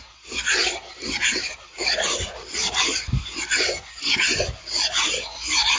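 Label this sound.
sandpaper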